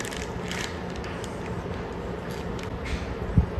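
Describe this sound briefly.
Nylon zip tie being pulled tight around a plastic bag.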